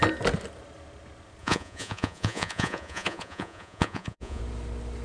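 Scattered clinks and knocks of a removed evaporator fan motor being handled, metal on metal. After a cut about four seconds in, a steady low hum takes over.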